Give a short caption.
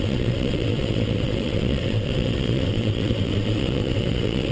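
Steady rush of air past the cockpit of a Mini Nimbus sailplane in unpowered gliding flight, a constant low-pitched noise that stays level throughout.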